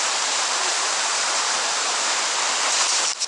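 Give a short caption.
Steady rush of river rapids heard close up from a kayak.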